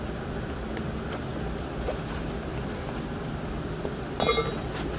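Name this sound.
wire and beads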